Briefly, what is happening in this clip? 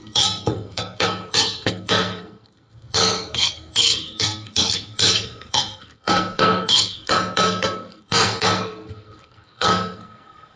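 Metal spatula scraping and clanking against a wok while stir-frying ground meat.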